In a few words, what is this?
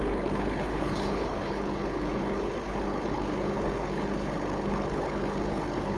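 hum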